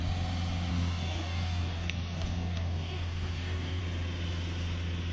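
Steady low engine drone from a ride-on fairway reel mower running, with a golf cart driving alongside on the grass.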